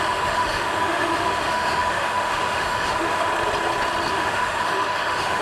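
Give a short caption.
Benchtop metal lathe: a few clicks.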